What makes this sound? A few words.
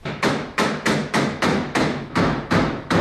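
hammer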